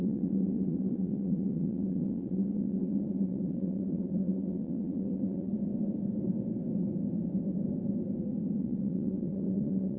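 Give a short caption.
A steady low droning tone that holds without breaks.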